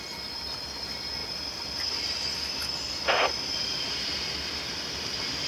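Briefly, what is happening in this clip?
A steady, high-pitched insect chorus, with a low rumble from an approaching train slowly growing louder underneath.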